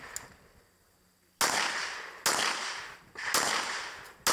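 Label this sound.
handgun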